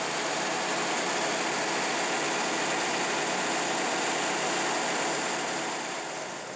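Large 75 hp AC electric drive motor running: a steady, even whoosh of fan and machinery noise with a faint hum, easing off near the end.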